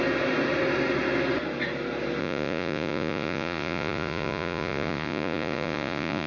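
Skid-steer loader engine running steadily, its pitch shifting slightly around the middle as it is worked.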